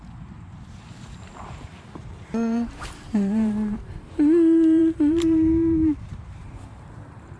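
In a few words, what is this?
humming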